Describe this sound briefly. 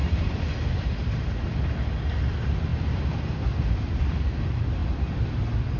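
Freight train cars rolling past on the rails: a steady low rumble.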